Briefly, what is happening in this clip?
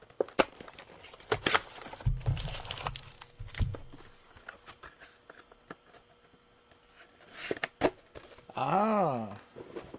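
Foil trading-card packs being torn open and their wrappers crumpled: scattered tearing and crinkling rustles with a few dull knocks.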